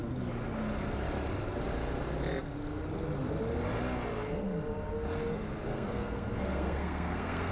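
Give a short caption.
Motorcycle engine heard from the rider's seat at road speed, with wind rushing over the microphone.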